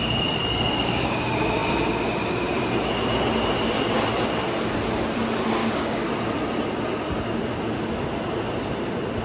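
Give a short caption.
R160 subway train running on the track: a steady rumble of wheel and motor noise.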